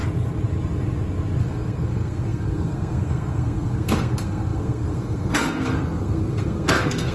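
Running gas furnace giving a steady low rumble, with several sharp metallic knocks and clatters as its sheet-metal access cover is handled and taken off.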